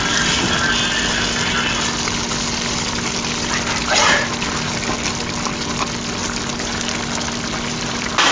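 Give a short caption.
Uncooked rice poured from a small bowl into a pot of simmering chicken broth.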